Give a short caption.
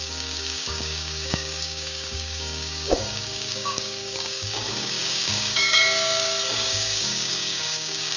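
Chopped onion, and later tomato, frying in hot mustard oil in a steel kadai: a steady sizzle, with a spatula stirring and clinking sharply against the pan a few times.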